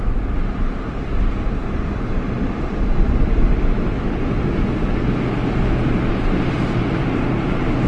Former coal mine wind farms and hunting blind
former open-pit coal mine, wind farm, turbine, new fields, barley, hunting blind, Background Listening Post, landscaping
Germany